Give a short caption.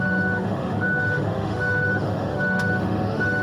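Diesel engines of heavy vehicles running.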